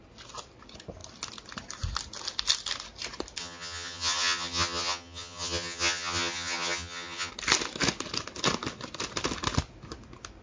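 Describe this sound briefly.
Foil wrapper of a 2023 Bowman baseball card pack being torn open and crinkled by hand.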